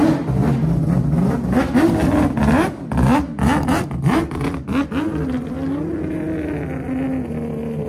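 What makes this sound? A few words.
rotary engine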